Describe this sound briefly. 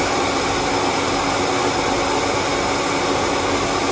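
TR-8000 fog humidifier running steadily as it blows thick mist: a constant motor hum over an even rush of air.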